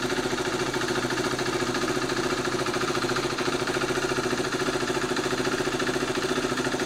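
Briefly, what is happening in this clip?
KTM RC 390's single-cylinder engine idling steadily. It has just been started from another bike's battery and is left running so that its flat battery can charge.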